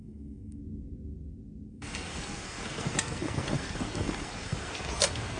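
A low rumbling drone that cuts abruptly, about one and a half seconds in, to a steady hiss of rain with scattered sharp clicks.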